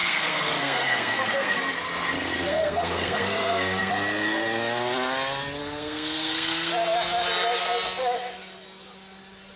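A 125 cc two-stroke racing kart engine at full throttle, passing close by. Its note dips, then climbs steadily as it accelerates up the hill, and fades near the end as it pulls away.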